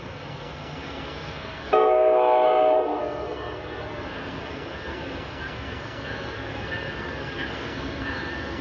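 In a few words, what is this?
train horn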